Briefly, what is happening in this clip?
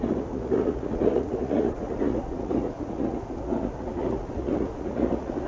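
Continuous rumbling noise with a fast, uneven flutter.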